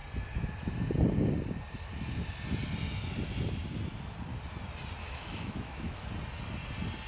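CopterX 450 electric RC helicopter flying, the whine of its brushless motor and rotors gliding up and down in pitch as it manoeuvres. Gusts of wind buffet the microphone with a low rumble, loudest about a second in and again near the end.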